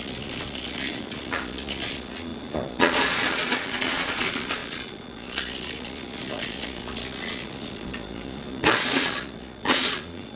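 Cooked bacon being crumbled by a gloved hand into a pot of cheese sauce and folded in: a continuous crackly rustling, with louder bursts of handling about two and a half and eight and a half seconds in.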